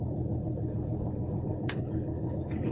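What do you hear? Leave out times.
A fishing boat's engine running with a steady, even drone.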